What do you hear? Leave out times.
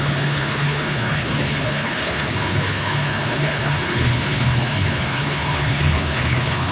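Cordless electric hair clippers running with a steady low buzz as they cut close at the back of the neck.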